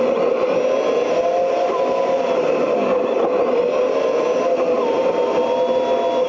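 Vehicle engine running steadily while driving at road speed, its pitch rising and falling slightly.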